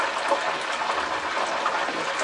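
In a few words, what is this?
deep fryer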